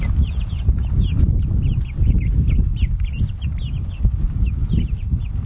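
A flock of young Silkie chickens peeping, many short high chirps a second, over a loud, steady low rumble.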